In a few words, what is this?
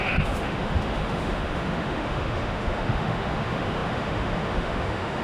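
ambience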